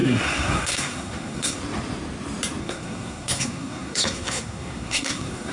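Sharp, irregular clicks of a screwdriver tip against a freshly pressed thin stainless-steel end cap, about ten in all, after a brief rustle of handling at the start.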